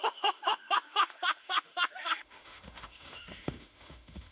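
A quick string of about a dozen short pitched cries, some five a second, stops sharply about two and a half seconds in. A horse then moves over dirt with dull hoof thuds under a low rumble.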